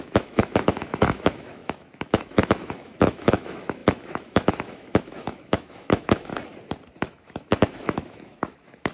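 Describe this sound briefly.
Aerial fireworks going off in a rapid, continuous barrage of bangs.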